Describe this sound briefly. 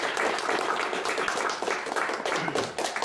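Audience applauding.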